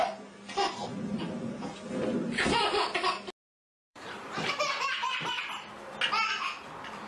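Babies laughing in repeated bursts of giggles, broken by a brief total silence about three seconds in.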